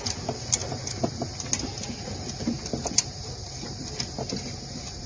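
Scattered light metallic clicks and taps as a hand valve spring compressor is fitted and worked on a valve spring of a Nissan VG33E cylinder head, a few sharper clicks about a half, one and a half and two and a half seconds in, over a low steady hum.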